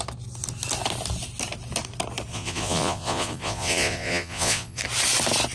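Thin plastic protective wrap being peeled off a new laptop's aluminium underside, crinkling and crackling in quick irregular clicks, with a longer, denser peeling stretch about four and a half seconds in.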